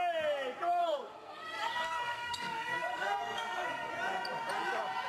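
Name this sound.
basketball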